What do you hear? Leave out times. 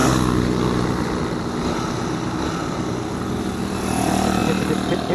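Motorcycle ridden at speed with wind rushing over the microphone and the engine running steadily underneath.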